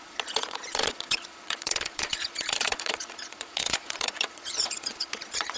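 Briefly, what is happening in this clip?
Weathered wooden siding board being pried off the wall of an old house.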